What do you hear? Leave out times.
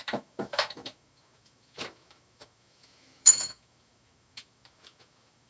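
Hand tools clicking and clinking on the mounting bolts of a Suzuki Hayabusa's stock exhaust as it is taken off, in irregular clusters.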